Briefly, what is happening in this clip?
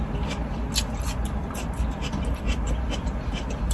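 A mouthful of watermelon being chewed: small wet clicks and smacks at an irregular pace, over a low steady hum.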